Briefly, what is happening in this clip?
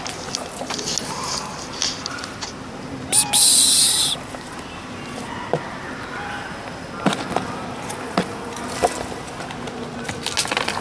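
Plastic food storage box being handled and its clip-on lid taken off: a series of sharp clicks and snaps.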